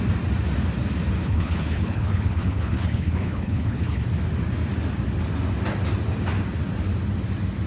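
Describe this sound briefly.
Freight train of tank wagons rolling past, a steady low rumble with scattered sharp clicks from the running gear.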